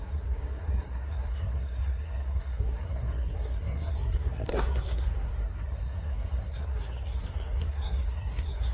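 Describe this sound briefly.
Outdoor bankside ambience.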